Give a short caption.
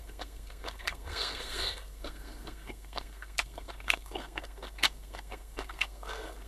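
Close-miked chewing and lip-smacking of food eaten by hand, a dense run of sharp wet mouth clicks, over a steady low hum.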